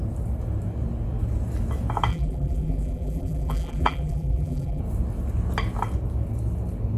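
A silicone spatula stirring a thick, crumbly carrot-cake mixture in a glass mixing bowl, with a few light clinks against the glass about two, four and six seconds in. A steady low hum runs underneath.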